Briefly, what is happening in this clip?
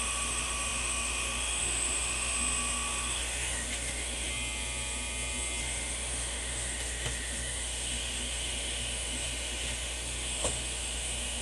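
Corded T-blade hair trimmer running with a steady electric buzz as it is worked along the nape of the neck to clean up the hairline.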